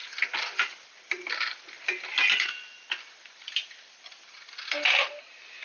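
Metal clicks and clacks of a progressive reloading press being worked by hand as a bullet is seated and roll-crimped into a cartridge case, with a louder clack a little after four and a half seconds in.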